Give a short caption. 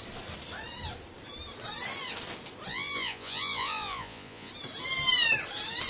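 A litter of young kittens mewing hungrily for food, many high, arching mews overlapping one after another.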